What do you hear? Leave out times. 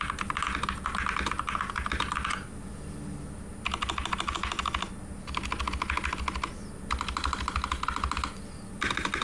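Mechanical keyboard typing on a GMMK TKL fitted with Zealios V2 tactile switches lubed with Krytox 205g0, its stabilizers clipped.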